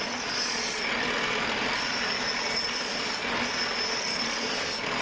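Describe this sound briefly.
Scissor blade ground against the spinning stone of a pedal-driven grinding wheel, a continuous harsh scraping and hissing that throws sparks.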